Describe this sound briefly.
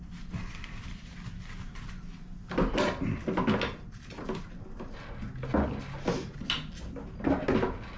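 Scattered knocks, clinks and rustling of tools and gear being handled.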